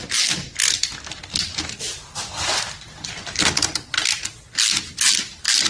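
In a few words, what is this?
ratchet wrench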